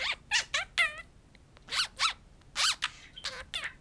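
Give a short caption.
Budgerigar chattering to its reflection in a mirror: a quick, uneven run of short high chirps and clicks, with a few short warbled glides between them.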